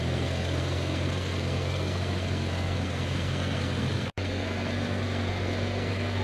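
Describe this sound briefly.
Side-by-side UTV engine running at a steady low hum while driving along a trail.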